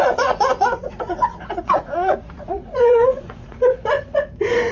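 A baby laughing in repeated bursts of giggles and belly laughs while being tickled.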